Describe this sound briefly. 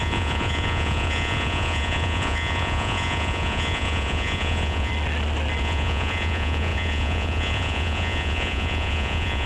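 A freight train hauling loaded ballast hopper cars approaches and rolls through a grade crossing.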